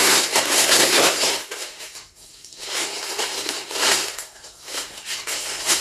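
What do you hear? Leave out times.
Brown kraft-paper gift bag crinkling and tearing as it is opened by hand and its contents pulled out.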